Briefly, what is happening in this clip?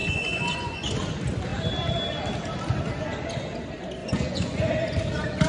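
Indoor volleyball in a large echoing sports hall: balls thud against hands and the wooden floor over a constant background of bouncing and players' voices.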